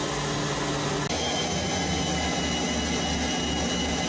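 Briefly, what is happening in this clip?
Belt grinder running with a knife's wooden handle scales pressed against the sanding belt: a loud, steady grinding with a high whine.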